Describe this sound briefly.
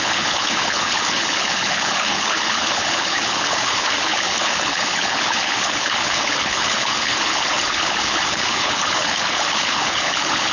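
Running water trickling steadily in a backyard pond, with small drips and splashes scattered through it.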